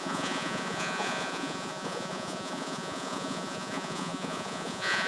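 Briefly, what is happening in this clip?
Steady hiss of gym room noise.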